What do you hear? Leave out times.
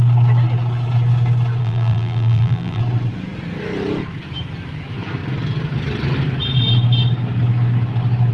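Washing machine motor humming as it drives the V-belt and drum pulley.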